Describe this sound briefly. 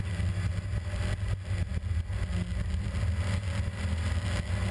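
Rally car's engine heard from inside the cabin, driven hard.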